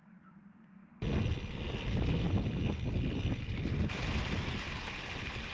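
Wind rushing over an action camera's microphone while a mountain bike rides, its tyres rolling over a leaf-covered trail. It starts abruptly a little over half a second in, after a quieter stretch with a low steady hum.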